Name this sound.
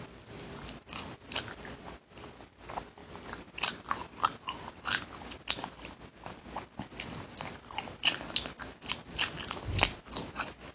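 bubble gum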